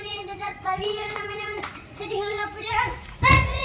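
A child singing in long held notes in the sung style of Kannada bayalu nataka folk drama, growing louder near the end with the voice sliding in pitch.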